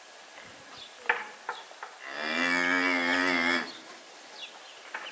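A cow mooing once: one long, steady call of about a second and a half, starting a couple of seconds in.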